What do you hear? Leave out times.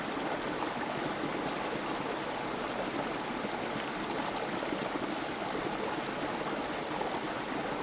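Creek water trickling and spilling over rocks in a small cascade.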